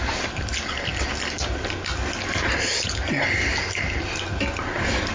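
People eating fish curry by hand: chewing, lip smacks and small wet clicks, with a brief sharper hiss about two and a half seconds in.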